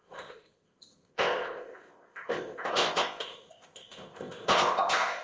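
A half-by-four-inch steel bolt is worked through the lower A-arm's pivot mount and bushings, giving a series of metal scrapes and clinks. The loudest come about one and a half seconds in and near the end.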